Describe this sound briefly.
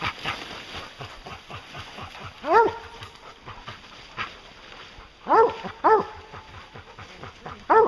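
Hunting hounds barking at a black bear cub treed above them: about six short single barks.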